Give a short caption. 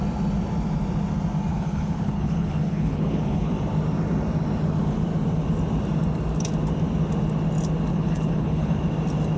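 Steady engine and tyre drone of a car cruising on a sealed highway, heard from inside the cabin.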